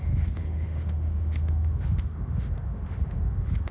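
Footsteps of a person walking, with scattered short clicks over a steady low rumble of wind and handling on a handheld phone microphone.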